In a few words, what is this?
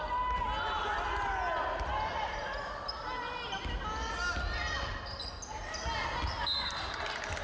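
basketball game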